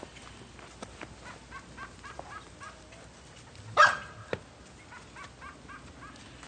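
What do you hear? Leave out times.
Farmyard animal sounds.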